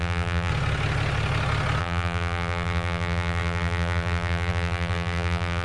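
2008 Dodge Ram 2500's 6.7 L Cummins inline-six turbodiesel idling steadily through its 4-inch turbo-back exhaust: an even low rumble with a fast, regular pulse.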